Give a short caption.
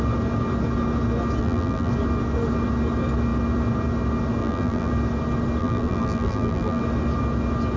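Steady cabin noise inside a Bombardier CRJ1000 in flight: the rumble of its two rear-mounted General Electric CF34 turbofans and the airflow.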